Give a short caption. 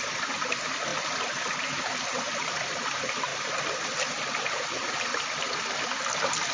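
Steady rush of flowing river water, with a few small clicks now and then.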